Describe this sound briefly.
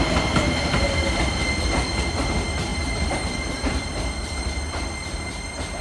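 Electric commuter train moving through the station, its wheels clacking over rail joints with a steady motor whine.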